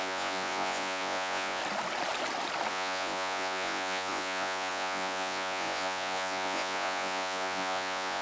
Salvinsac, La jonte
France, Lozere, River